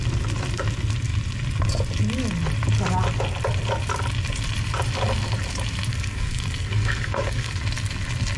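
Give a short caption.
Shrimp sizzling in a pan of butter sauce while being stirred, with frequent short clinks and scrapes of a utensil against the pan over a steady low hum.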